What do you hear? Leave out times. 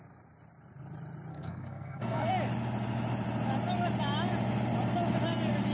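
John Deere 5045 D tractor's three-cylinder diesel engine running steadily while the tractor pushes soil with a front dozer blade.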